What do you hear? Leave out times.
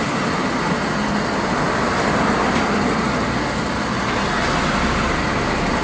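City route bus driving, heard from inside the cabin: steady engine and road noise that swells and eases.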